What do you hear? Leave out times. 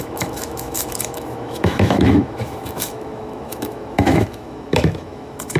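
Foil Pokémon booster pack being cut open with scissors and pulled apart: the foil wrapper crinkles and tears, with a few sharp clicks and knocks.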